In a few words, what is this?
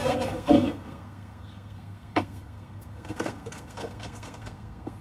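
machine motor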